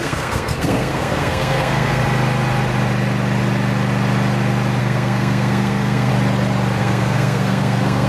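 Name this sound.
lawn tractor engine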